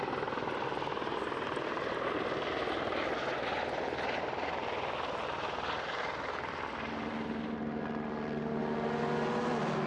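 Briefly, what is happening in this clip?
Rally car engine at full stage speed, revving up and down through quick gear changes and lifts.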